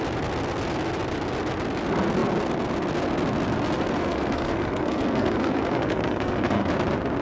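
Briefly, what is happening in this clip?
Space shuttle Discovery's solid rocket boosters and three main engines burning during ascent.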